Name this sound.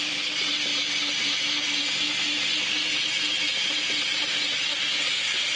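sawmill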